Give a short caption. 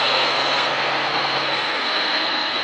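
Twin-engine jet airliner's engines whining at low power as it taxis, a steady high whine over a rushing noise.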